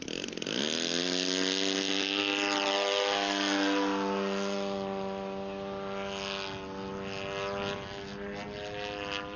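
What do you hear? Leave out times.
Radio-controlled MXS aerobatic model plane.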